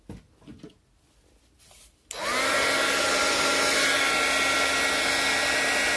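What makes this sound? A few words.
heat gun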